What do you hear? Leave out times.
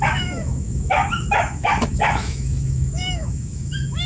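Chickens clucking and squawking in a rapid series of short calls, with a steady high hiss underneath.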